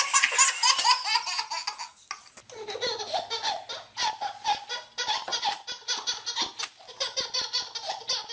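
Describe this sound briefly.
A baby laughing in repeated bouts of belly laughter.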